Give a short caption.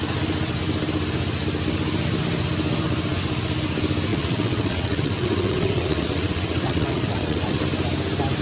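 A steady low engine drone that holds even throughout.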